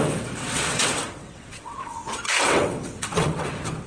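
Doors of a tall cupboard with a mirrored door being swung and shut, with a sharp click about a second in, then a louder knock about two and a half seconds in followed by a few small clicks.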